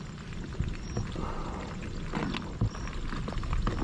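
Live blue crabs clicking and scraping against one another and a plastic tub as a crab is lowered in, with a few sharper knocks a little past halfway.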